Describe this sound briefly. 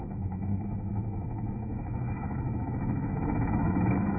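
A radio-controlled model snowmobile's motor whines as its pitch rises and falls with the throttle, with the track churning snow. The sound is cut off and changes abruptly several times.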